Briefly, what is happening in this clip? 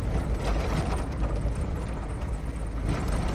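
Steady low rumble of a vehicle driving along the road, with scattered knocks and rattles throughout.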